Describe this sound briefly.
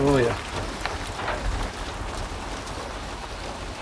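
Steady rain falling, growing heavier: a continuous hiss thick with the ticks of individual drops striking nearby surfaces.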